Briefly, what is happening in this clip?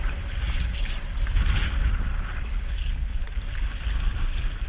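Wind buffeting the action-camera microphone with a steady low rumble, over choppy lake water slapping and splashing against an inflatable kayak.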